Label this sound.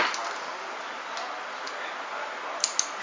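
scissors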